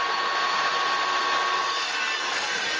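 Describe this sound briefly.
Power saw cutting wood, its motor running steadily with a whine over the rasp of the cut.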